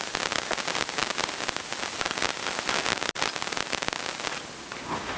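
Dense, irregular metallic clicking and rattling from a chain and fittings being handled at the base of a Hi-Lift jack, easing off about four seconds in.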